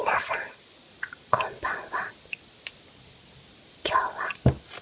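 A person whispering in three short groups of soft phrases, with a brief sharp tap near the end.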